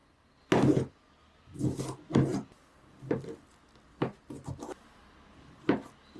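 Kitchen knife cutting a block of bacon into thick slices, the blade knocking down onto a plastic cutting board in about ten uneven thuds.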